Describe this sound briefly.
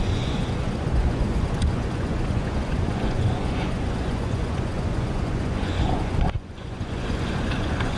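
Steady low wash of water and wind on the microphone, with a few light clicks as the rod and spinning reel are handled.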